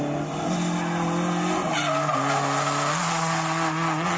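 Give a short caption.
Toyota AE86 drift car's engine revving hard and its tyres squealing as it slides around cones.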